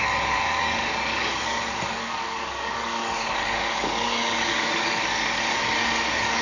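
Countertop electric blender running steadily, its motor whining at a constant pitch as it blends a creamy strawberry ice cream mixture in the jar.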